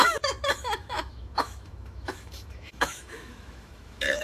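A woman's coughing fit: a string of short, irregular coughs, with a bit of voice at the start and again near the end.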